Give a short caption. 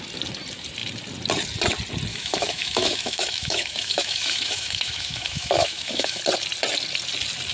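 Onions, garlic and green chillies sizzling as they fry in a large metal bowl over a wood fire, with a metal spoon scraping and clinking against the bowl as they are stirred.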